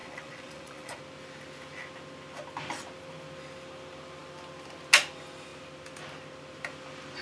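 Light clicks and knocks of parts being handled during engine reassembly, with one sharp click about four and a half seconds in, over a steady low hum.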